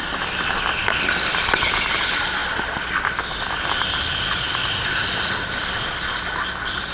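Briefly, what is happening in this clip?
Electric go-kart driven hard on an indoor track: a steady high-pitched electric-motor whine with shifting higher tones from the drivetrain and tyres.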